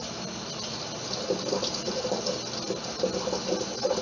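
A makeup brush being swirled round and round in a ridged cut-glass dish of soap and olive oil solution, the wet bristles swishing and rubbing against the glass with short, repeated squeaky scrapes.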